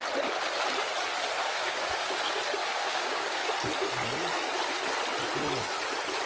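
Fast-flowing mountain river: a steady rush of running water.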